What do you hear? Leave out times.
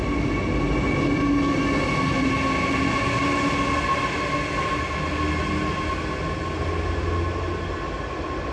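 Regional express train of double-deck coaches departing an underground station, pushed by a DB class 147 electric locomotive at the rear.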